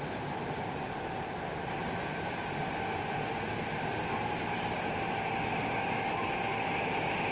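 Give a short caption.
Tokyu 3000 series train running, heard from inside the passenger car.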